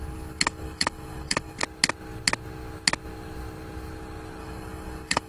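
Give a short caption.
Computer mouse clicking.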